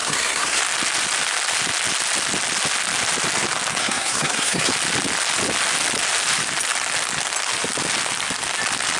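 Steady rain falling, a constant even hiss with no let-up.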